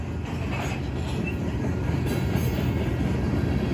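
Freight train of covered grain hopper cars rolling past, a steady low rumble and clatter of steel wheels on the rails that grows slightly louder.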